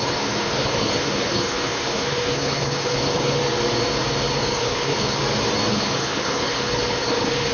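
Upright bagless vacuum cleaner running steadily, its motor holding one even pitch throughout.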